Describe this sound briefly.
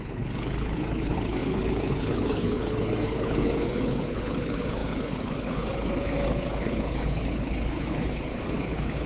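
Motorized tow sled (motosobaka) engine running under way.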